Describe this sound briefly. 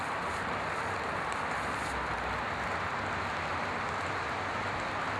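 Steady, even hiss of background noise with a faint low hum underneath and no distinct events.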